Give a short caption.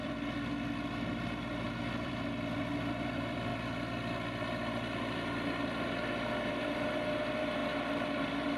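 Belarus MTZ 892.2 tractor's four-cylinder diesel engine running steadily under load while pulling a plough.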